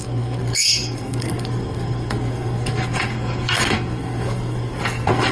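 A few light clinks and scrapes of a metal fork against a ceramic bowl of wet garlic and sofrito paste, the sharpest about three to four seconds in, over a steady low hum.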